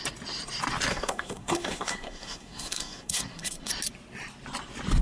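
Irregular metal clicks, scrapes and rattles as the bearing end cap of a Meteor wood lathe headstock is worked loose and pulled off the spindle. The loudest click comes near the end, and then the sound cuts off suddenly.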